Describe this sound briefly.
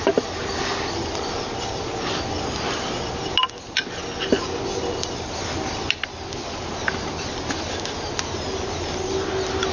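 Sharp wooden knocks and clicks as a handmade wooden frame saw is put together, its steel blade, uprights and crossbar being fitted.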